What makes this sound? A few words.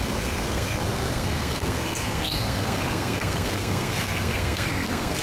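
bird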